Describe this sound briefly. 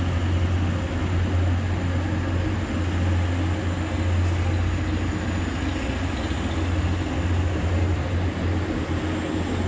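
A TransPennine Express train's diesel engines running at the platform.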